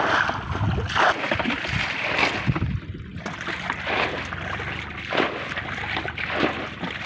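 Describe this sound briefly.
Muddy ditch water being bailed out by hand with a metal bowl.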